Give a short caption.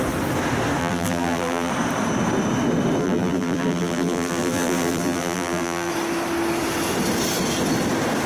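Siemens Combino tram running along a city street, heard from inside the passenger cabin: a steady rumble of wheels and running gear.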